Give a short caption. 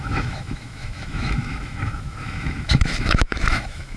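Climbing noise on a body-worn camera: wind and rubbing on the microphone as a steady rumble, broken by scuffs, crunches and knocks of boots and gloves on snow and a wooden ladder.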